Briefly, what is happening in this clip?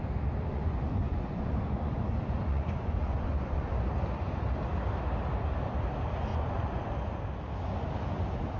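Steady outdoor rumble of road traffic mixed with wind on the microphone, with no distinct train horn or passing wheels.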